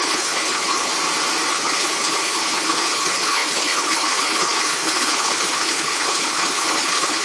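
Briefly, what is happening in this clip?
A loud, steady whirring noise from a running electric appliance motor.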